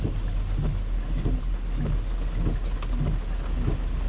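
Heavy rain on a moving car, heard from inside the cabin over the car's steady low rumble, with the windshield wipers sweeping.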